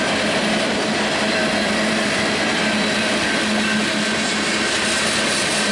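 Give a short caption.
Union Pacific freight train's cars rolling past: a steady rumble and rattle of wheels on the rails, with a few steady high tones over it.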